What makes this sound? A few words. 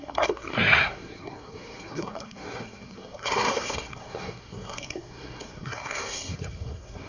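paddling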